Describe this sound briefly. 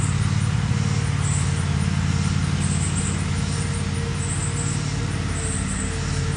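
Outdoor ambience: a steady low hum.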